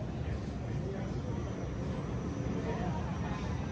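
Busy night-street ambience: voices of people nearby over a steady low rumble.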